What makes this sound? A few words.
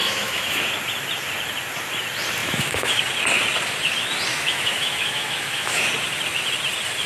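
outdoor ambience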